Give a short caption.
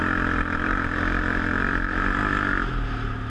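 Dirt bike engine running hard along a gravel trail.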